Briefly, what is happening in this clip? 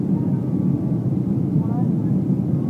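Steady low cabin noise of a Boeing 737 airliner in flight, engine and airflow noise heard from inside the cabin during descent, with faint passenger voices underneath.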